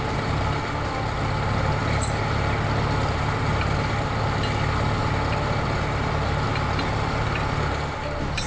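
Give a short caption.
1953 Farmall tractor's four-cylinder engine idling steadily, its low, even firing beat running unbroken.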